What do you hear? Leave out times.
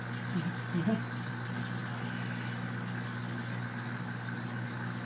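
Steady mechanical hum of a fish-tank pump.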